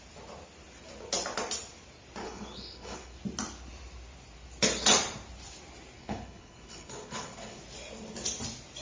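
Pair of metal scissors clicking in a few short bursts of sharp clicks, the loudest about five seconds in, as the trouser legs are worked at to shorten them.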